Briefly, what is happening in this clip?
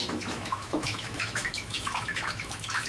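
Ducklings swimming and dabbling in a bathtub of water: scattered small splashes and drips.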